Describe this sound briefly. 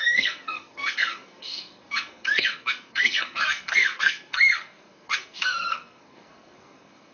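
Siberian husky whining: a rapid run of about fifteen short, high-pitched cries, each rising and falling in pitch.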